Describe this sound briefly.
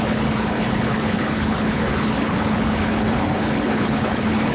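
Steady hum of a horizontal hydraulic baler's electric motor and hydraulic pump running.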